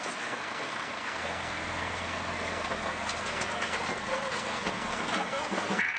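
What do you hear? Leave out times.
An engine running steadily, with indistinct voices and scattered clicks and knocks over it.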